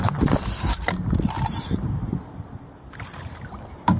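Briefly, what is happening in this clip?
Rustling, scuffing and scattered knocks of an angler snatching a carp rod off its rod pod rests and striking into a bite.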